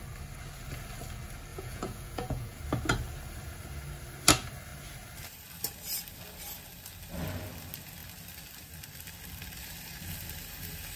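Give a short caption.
A wooden spatula stirring risotto rice in a stainless steel saucepan over the heat, the rice sizzling, with frequent sharp knocks and scrapes of the spatula against the pan.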